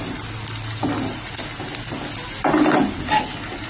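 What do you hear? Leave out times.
Chopped okra sizzling steadily as it fries in a metal pan.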